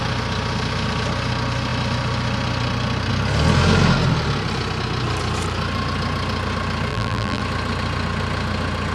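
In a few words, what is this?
tractor engine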